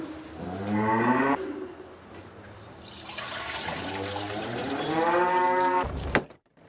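Dairy cows mooing in a cowshed: two long moos, the first rising in pitch at its end, the second starting about three seconds in. The sound breaks off abruptly near the end, followed by a few sharp clicks.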